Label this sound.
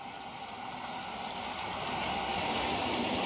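train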